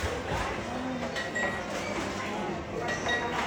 Soundscapes > Indoors
Sounds of a Busy Cafe
A busy cafe recorded on 22nd August, 2025 in Yeovil, Somerset, UK. Recorded with a Google Pixel 9a. I want to share them with you here.
food, Restaurant, town, talking, Busy